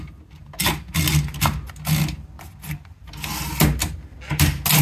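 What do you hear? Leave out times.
Gracia De Luxe manual typewriter: a few scattered clicks as the paper is fed in.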